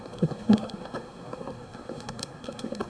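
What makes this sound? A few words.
plastic handling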